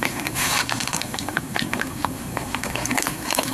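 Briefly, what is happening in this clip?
Small clear plastic zip-lock bag crinkling and crackling in the fingers as its seal is worked open, with many short, sharp clicks scattered through.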